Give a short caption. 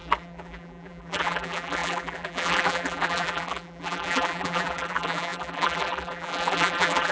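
Plastic food packaging being handled.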